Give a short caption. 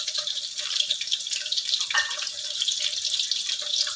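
Cempedak fritters deep-frying in hot oil in a wok: a steady sizzle with dense crackling as they are left to crisp, and a few louder pops. A faint steady hum sits underneath.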